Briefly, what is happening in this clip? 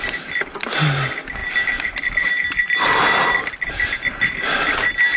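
Hard, groaning breaths of a mountain biker straining up a steep rocky climb, over the clatter and knocks of the bike on rough trail and a steady high-pitched whine.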